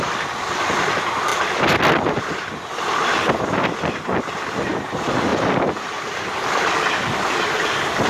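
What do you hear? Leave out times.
Passenger train coaches passing close at speed: a continuous rush of wheel and air noise with repeated clatter of wheels over rail joints.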